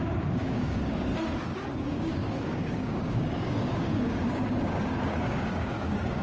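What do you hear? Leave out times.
Union Pacific double-stack container train rolling past close by at speed: a steady, loud rumble of steel wheels on rail from the passing well cars.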